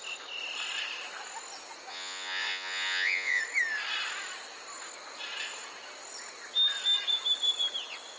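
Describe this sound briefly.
Mixed songbirds chirping and whistling: short calls, slurred whistles and quick trills scattered throughout.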